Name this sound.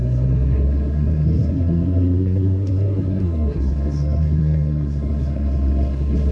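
drifting car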